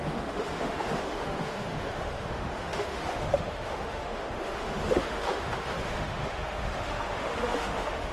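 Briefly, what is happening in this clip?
River rapids rushing and churning around a canoe running whitewater, a steady noise of fast water with a few short, sharp knocks scattered through it.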